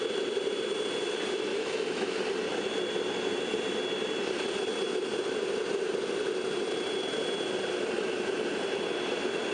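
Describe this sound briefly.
Homemade gas forge running with a vacuum cleaner as its air blower: a steady, even rushing noise of burner and blower, with a faint high whine that comes and goes.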